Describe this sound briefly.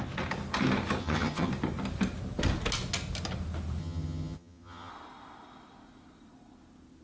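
A run of quick, irregular clicks and rustles from close-up handling.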